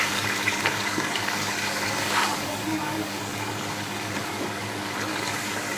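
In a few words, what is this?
water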